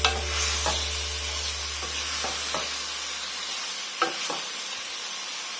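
Mushrooms, eggplant and cabbage sizzling in a stainless steel pot as they are stirred with a wooden spatula, with several sharp clacks of the spatula against the pot.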